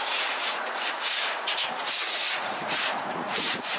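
A long soffit panel rubbing and scraping as it is pushed along the J-strip trim under the eave, in a series of short scrapes, the loudest about two seconds in.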